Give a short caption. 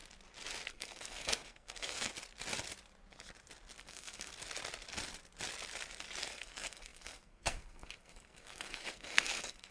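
Plastic packaging crinkling and rustling in irregular bursts as bagged clothing is handled, with a few sharp crackles.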